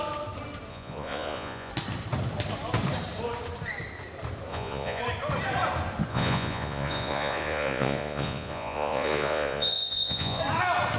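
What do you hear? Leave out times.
Futsal play in a reverberant sports hall: players shouting and calling, the ball thudding off feet and bouncing on the wooden floor, and shoes squeaking.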